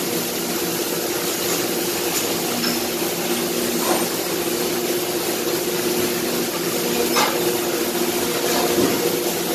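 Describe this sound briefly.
Factory-floor machinery running: a steady mechanical drone with a layered hum from large molding machines.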